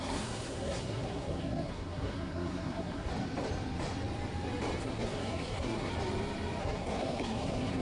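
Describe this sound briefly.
JR 383 series 'Shinano' limited express electric train pulling out of the station, its traction motors whining in a slowly rising pitch as it gathers speed over a steady rumble. The wheels click now and then over the rail joints.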